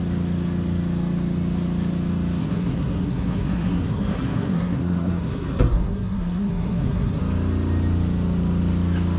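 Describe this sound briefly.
Self-service car wash high-pressure spray wand: a steady low hum.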